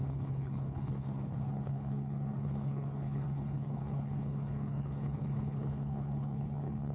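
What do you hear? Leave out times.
Aprilia RS660's parallel-twin engine through a Mivv Delta Race exhaust, running at motorway speed with wind rushing past.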